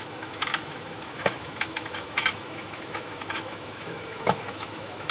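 Light plastic clicks and ticks from the mechanism of a Bandai steam road roller plastic model being worked by hand, irregular and unevenly spaced, with a few louder clicks in the middle and near the end.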